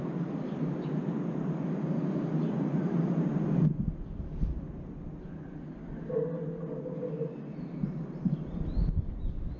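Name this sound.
dove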